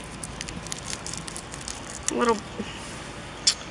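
Hands working onion sets into loose garden soil: scattered light crackles and taps over a steady low background rumble, with a sharper click near the end.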